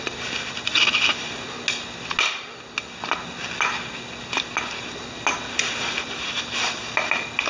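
Small hand tool clicking and scraping against a Briggs & Stratton carburetor and primer housing as the torn old primer gasket is picked away. Irregular sharp ticks, a few light scrapes about a second in, the loudest click about two and a half seconds in.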